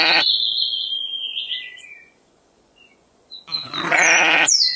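Two bleats: one ending just as the sound begins and a second, about a second long, starting about three and a half seconds in, with faint bird chirps between them.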